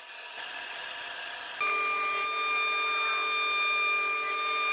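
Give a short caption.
Band saw cutting through a thick block of wood, a steady hiss.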